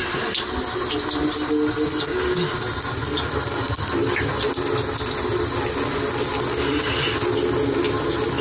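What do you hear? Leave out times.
Bathroom sink tap running faintly in a thin stream into the basin, with scattered small splashes and ticks of water.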